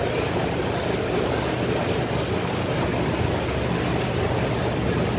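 Steady rushing water noise with a low hum underneath, like a large tank's circulating water and pump.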